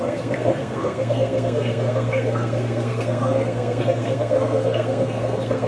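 Carbon dioxide bubbling up through cider inside a stainless corny keg, a soft irregular gurgling with many small pops, as gas from a CO2 tank is fed down a dip tube into the liquid to force-carbonate it. A steady low hum runs underneath.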